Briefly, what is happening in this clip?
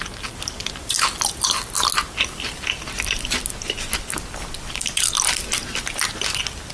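Close-miked chewing of cheese-sauce-covered loaded fries, with frequent small clicks of the mouth and food.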